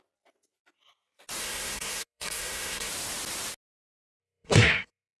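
Edited-in TV-static white noise: an even hiss lasting about two seconds, with one brief break, then a single short, loud hit about a second after it stops. A few faint light ticks come before the static.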